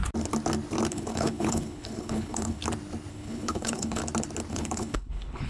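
Computer keyboard typing: a fast, irregular run of faint key clicks that stops shortly before the end.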